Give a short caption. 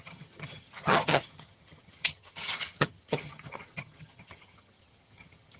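Scattered light clicks and rustles of hands handling insulated wires and a circuit board on a tabletop while the wires are bundled with a plastic cable tie.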